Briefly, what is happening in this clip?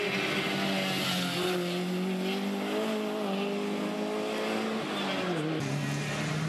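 Historic rally car engines revving hard, the pitch climbing and dropping again and again through gear changes and corners, with some tyre squeal.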